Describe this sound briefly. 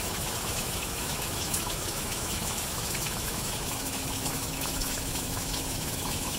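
Steady rain falling: an even hiss with scattered ticks of single drops.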